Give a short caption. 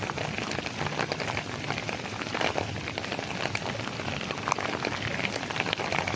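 Steady, dense patter of water drops, like light rain falling on leaves and shallow water, full of fine crackling ticks.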